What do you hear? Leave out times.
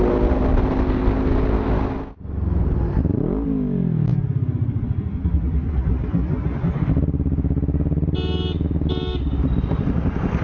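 A Kawasaki Z900 inline-four and a Ninja 300 parallel twin with aftermarket exhausts running at steady road speed, their engine note slowly sinking.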